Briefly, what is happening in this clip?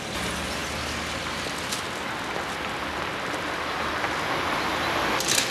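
Street traffic on a slushy winter road.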